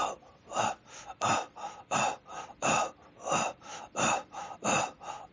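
Rhythmic breath-chanting of a Sufi dhikr: short, forced breathy exhalations about three times a second, alternating stronger and weaker, with no sung pitch, soft beside the hymn singing.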